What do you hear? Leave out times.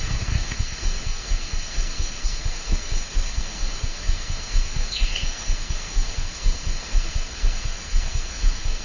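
Low, irregular thumping rumble on a chest-worn action camera's microphone.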